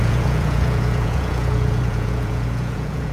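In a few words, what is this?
tractor engine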